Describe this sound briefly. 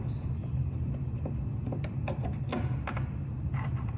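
Scattered small clicks and taps as a stepper driver module is pulled out of an Arduino CNC shield's header pins and another pressed in.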